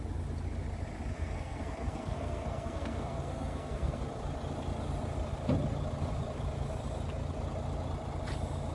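Scania R450 tractor unit's 13-litre straight-six diesel idling with a steady low rumble, with a brief thump about five and a half seconds in.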